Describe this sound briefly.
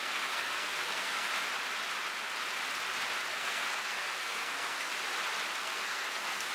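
Heavy summer downpour: a loud, steady hiss of rain pouring down, unbroken throughout.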